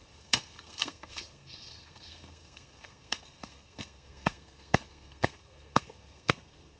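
Machete blade chopping into an earthen black-ant nest on a stick, knocking it apart over a woven tray. Sharp knocks come twice near the start, then settle into a steady run of about two a second from about three seconds in.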